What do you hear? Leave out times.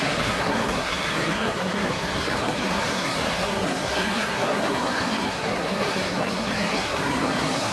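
Freight train cars rolling steadily past at close range: a continuous rumble with the clatter of steel wheels on the rails.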